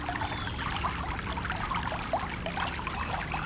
Indian Camp Creek, Foristell, Missouri, USA - Indian Camp Creek
Recording from the bank of Indian Camp Creek.